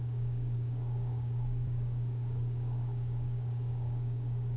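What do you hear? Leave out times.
A steady low hum with a faint hiss above it, unchanging, with no clicks or knocks.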